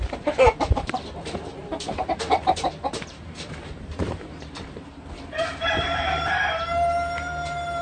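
A rooster crowing once: a long call beginning about five and a half seconds in, held steady and falling in pitch at its end. Before it, a quick run of short clucks mixed with sharp knocks and clicks.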